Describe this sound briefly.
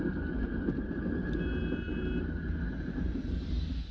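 Loud, steady road and tyre rumble inside a Honda del Sol's cabin as the car is towed behind a pickup truck on a strap.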